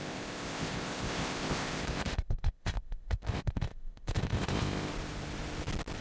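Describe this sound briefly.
Loud hiss of static from an analog FPV video link's audio channel.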